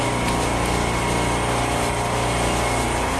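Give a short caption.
Supermarket refrigeration compressor rack running: a loud, steady machine drone with a constant low hum, loud enough to drown out a voice.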